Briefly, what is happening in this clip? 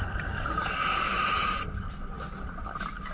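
A scuba diver breathing through a regulator underwater.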